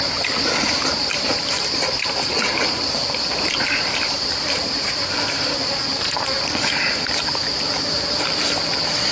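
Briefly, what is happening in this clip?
Steady high-pitched insect drone from the forest.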